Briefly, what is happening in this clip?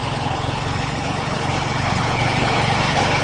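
1969 Ford 140 garden tractor's engine running steadily under load with its mower deck spinning, mulching dry leaves.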